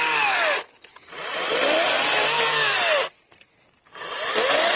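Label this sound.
chainsaw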